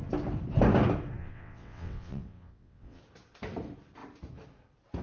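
Hollow knocks and thumps on the aluminium floor and fittings inside a cattle trailer: a loud one about a second in that fades away, then fainter ones, the last just before the end.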